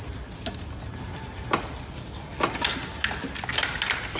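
Plastic wiring clips and connectors clicking and rattling as a wiring harness is pulled free from its clips on the side of the engine: a handful of short, sharp clicks, coming closer together about three to four seconds in.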